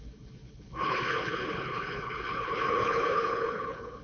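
A person's long, slow deep breath out through the mouth, starting about a second in and lasting about three seconds, growing a little louder before it ends.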